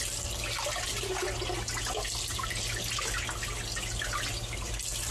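Kitchen tap running onto a cast-iron frying pan held in a sink of water, with irregular splashing as a hand rubs and turns the pan under the stream.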